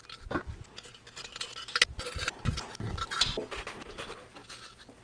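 Gloved hands handling and scraping the metal parts of a diesel air heater: an irregular run of small scratches, clicks and knocks, with one sharper click about two seconds in, as old gasket adhesive is cleaned off a mating surface.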